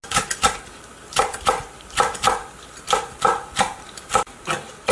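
Chef's knife chopping cheongyang green chili peppers into thin rings on a wooden cutting board: sharp knocks of the blade on the board, about three a second and often in quick pairs.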